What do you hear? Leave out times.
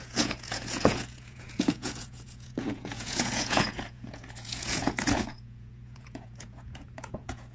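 A cardboard LEGO set box being torn open, heard as several bouts of tearing and crinkling.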